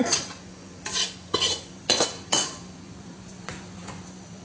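A steel spoon scraping and knocking against a metal kadhai as cooked spice masala is scraped out onto a steel plate. There is a quick run of sharp clinks and scrapes in the first two and a half seconds, then two lighter taps later on, over a steady low hum.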